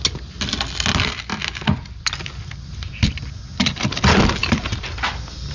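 Rotten wooden sill plate cracking and knocking as it is broken out, in an irregular string of sharp cracks and knocks.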